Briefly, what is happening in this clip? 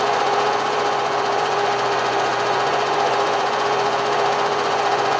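A steady mechanical whirring drone that keeps one constant pitch and does not change.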